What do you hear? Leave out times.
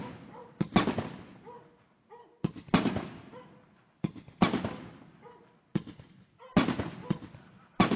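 Aerial fireworks bursting in a steady sequence.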